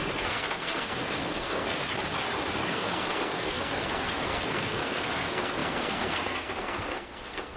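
Mixed scrap metal clattering and crashing in a dense, continuous racket as a scrap-yard grapple excavator grabs and lifts a pile of it. The clatter drops off sharply about six and a half seconds in.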